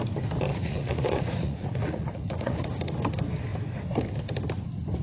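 Light water patter with small irregular splashes and faint ticks, as fish jump and flap at the surface inside a traditional lift net in floodwater.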